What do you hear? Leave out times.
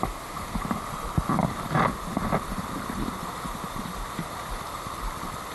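Shallow river riffle running steadily.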